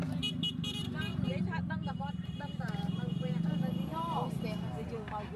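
Voices talking and calling over the steady hum of vehicle traffic in a crowded street, with what may be brief horn sounds.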